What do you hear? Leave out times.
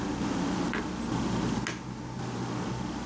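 Tiny ceramic bowls set down one after another on a table, four light, sharp clicks.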